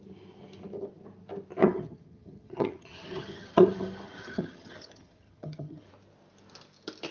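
Scattered light clicks and knocks from a Swiss Army knife's Phillips screwdriver on the adjustment screw of a concealed cupboard hinge, and from the hinge and cupboard door being handled. A few sharper clicks come near the end.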